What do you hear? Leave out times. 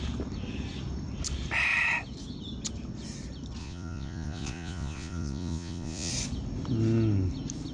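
Chickens in the background.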